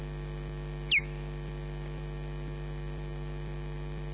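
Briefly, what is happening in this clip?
Steady, loud electrical mains hum from a nest camera's audio feed.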